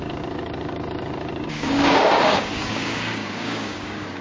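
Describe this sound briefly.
Car engine running steadily at low revs.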